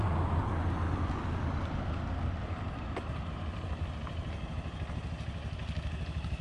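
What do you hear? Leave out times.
A motor vehicle's engine running, a steady low hum.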